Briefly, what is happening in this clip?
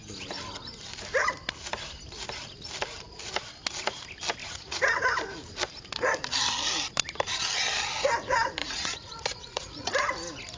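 A dog barking and yelping several times, short calls that fall in pitch, among scattered sharp clicks and knocks.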